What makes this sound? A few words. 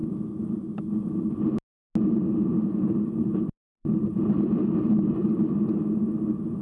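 rumble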